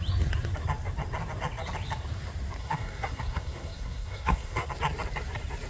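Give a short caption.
Chickens clucking in repeated bursts through the first two-thirds, over a steady low rumble.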